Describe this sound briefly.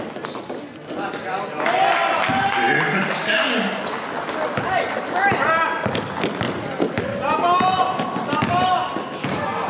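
Basketball game sounds in an echoing gym: the ball bouncing on the court, sneakers squeaking, and players and spectators shouting and talking without clear words.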